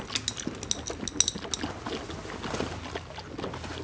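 A mouthful of liquid being swished around in the mouth as a rinse: a run of small wet clicks and squelches over the first two seconds or so.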